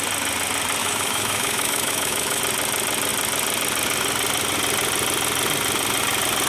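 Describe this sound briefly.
Volkswagen diesel engine, its fuel pump just refitted after the pump's broken mount was repaired, running steadily.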